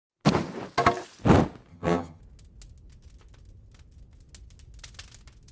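Four loud thunks and cracks about half a second apart, followed by a run of faint, irregular crackling clicks.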